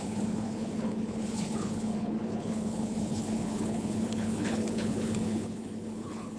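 Steady low hum of supermarket freezer cabinets running, with a few light clicks about four and a half seconds in; the hum gets quieter about five and a half seconds in.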